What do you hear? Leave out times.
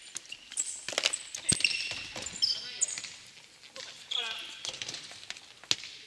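A futsal ball being kicked and bouncing on a hardwood gym floor, the impacts echoing in the hall, with short high squeaks of sneakers on the floor and players shouting.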